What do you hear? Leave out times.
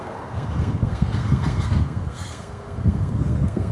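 Wind buffeting a phone's microphone in irregular gusts, a low rumble.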